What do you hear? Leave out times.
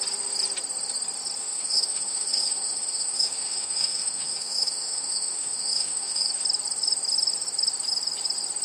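A steady chorus of insects in summer vegetation.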